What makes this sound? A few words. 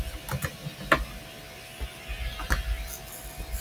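computer clicks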